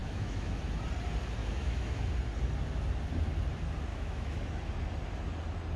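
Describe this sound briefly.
Steady street traffic noise from buses and cars, with a constant heavy low rumble.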